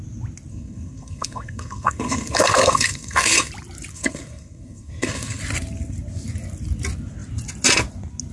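Hands splashing and sloshing in a shallow muddy puddle while groping for fish, in several short bursts, the loudest about two and a half, three and a half and seven and a half seconds in.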